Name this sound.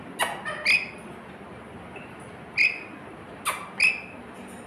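lory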